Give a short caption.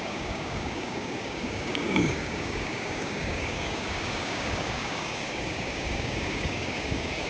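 A river rushing over stones and shallow rapids: a steady rush of running water.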